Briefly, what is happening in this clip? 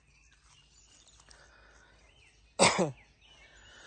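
Small birds chirping faintly.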